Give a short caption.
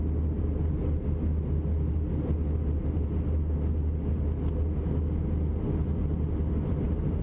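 Steady cabin noise of an Airbus A320-200 in flight, heard from inside the cabin at a window seat over the wing: engines and rushing air make an even, deep drone that does not change.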